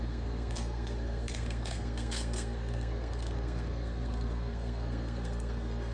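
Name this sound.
sauce packet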